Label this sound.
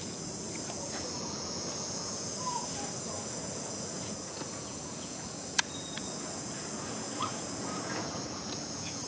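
insects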